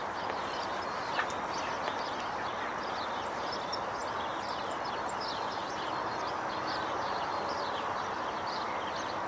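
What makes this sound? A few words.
songbird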